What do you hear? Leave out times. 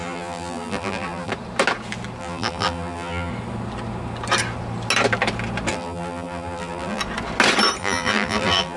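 Irregular metallic clicks and clinks of hands unscrewing a brass hose-barb fitting from the golf-ball cannon's valve and handling its metal parts.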